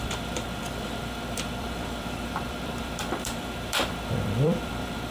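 Plastic screen bezel of a netbook lid snapping into place under finger pressure: a few sharp clicks of its clips, the loudest about three and a half seconds in.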